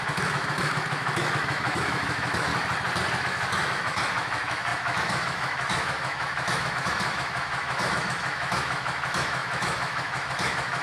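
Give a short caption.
A 2005 Yamaha V Star Custom's V-twin engine.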